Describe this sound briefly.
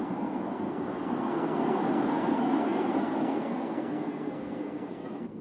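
City trams running on street tracks.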